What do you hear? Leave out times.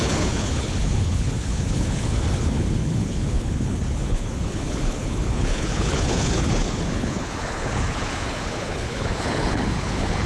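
Ocean surf breaking and washing up the sand, with strong wind buffeting the microphone.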